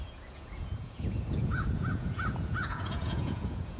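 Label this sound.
wild turkey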